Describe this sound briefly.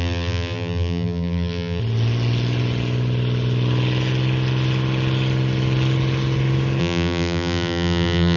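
Farmall 560 tractor engine working hard while pulling a weight-transfer sled.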